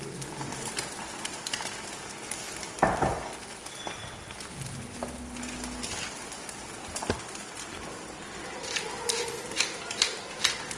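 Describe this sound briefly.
Two eggs frying in olive oil in a stainless steel pan, sizzling steadily, with a few sharp clicks.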